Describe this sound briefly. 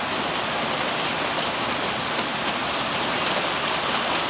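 Heavy rain falling steadily on leafy plants and a flooded paved yard: an even, unbroken hiss of drops and splashes.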